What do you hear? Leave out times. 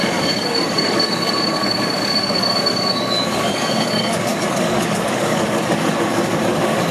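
Steam traction engines running across a showground arena: a steady mechanical clatter and rumble.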